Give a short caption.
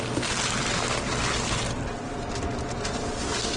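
Rustling and handling noises as an overfilled sandwich is pressed together and worked on, over a steady background hum.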